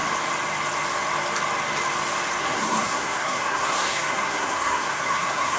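Aquarium running at night: a steady hum with an even hiss of moving water, as from a filter or pump, and a few faint ticks.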